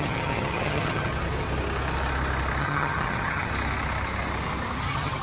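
A steady low engine rumble, like a heavy vehicle idling, with a constant wash of outdoor noise over it, easing off slightly toward the end.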